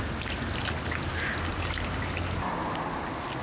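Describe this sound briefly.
A Japanese macaque walking through shallow pond water: a run of small, quick splashes and paddling sounds from its hands and feet, over a steady outdoor background noise.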